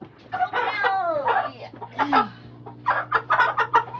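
Domestic chicken squawking in alarm as it is caught by hand: loud harsh squawks with a falling pitch about a second in, then a rapid run of squawks near the end.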